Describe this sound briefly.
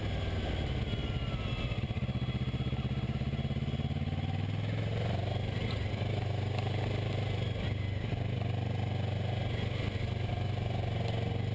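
Kawasaki ER-6n's parallel-twin engine running at low revs as the motorcycle rolls at walking pace, the revs rising and falling a little now and then.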